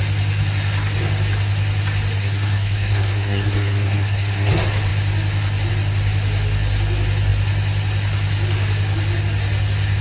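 Yihua 952D+ rework station's hot air running at airflow setting 6 and about 360 °C: a steady low hum with a hiss of air. A light tap sounds about halfway through.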